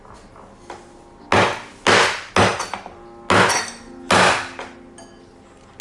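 Meat cleaver chopping a raw whole chicken into pieces: five sharp chops between about one and a half and four and a half seconds in, then a lighter knock near the end.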